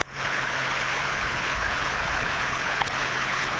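Steady rush of fast-running floodwater in a swollen creek, mixed with hard rain falling. A short click and brief dropout about a third of half a second in.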